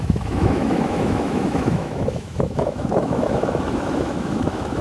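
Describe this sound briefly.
Wind buffeting the microphone, mixed with the hiss and scrape of skis sliding over packed snow as the skier follows downhill.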